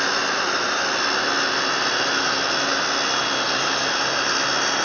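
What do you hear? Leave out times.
Makita circular saw with a diamond rim blade cutting through a marble-look shower wall panel, with a blower running steadily alongside to clear the cutting dust.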